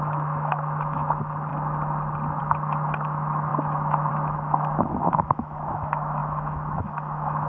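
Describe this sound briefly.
Underwater sea ambience recorded in a rough sea: a rushing noise that swells and ebbs, scattered crackles and clicks, and a steady low hum under it all.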